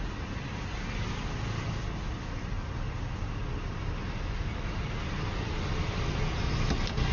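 Steady rushing background noise with no distinct events in it.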